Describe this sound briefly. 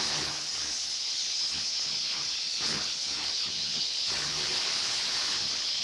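Kärcher pressure washer blasting a high-pressure water jet into a wooden board.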